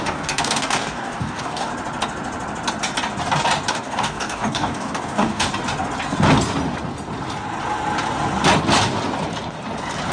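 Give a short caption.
Crawler bulldozer's diesel engine running under load as the machine climbs steel ramps onto a lowboy trailer, with loud clanks and knocks from the tracks and ramps at irregular intervals.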